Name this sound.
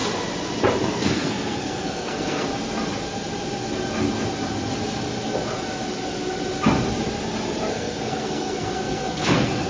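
aircraft fuselage frame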